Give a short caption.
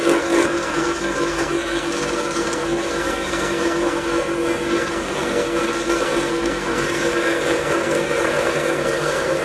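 A few faint handling clicks.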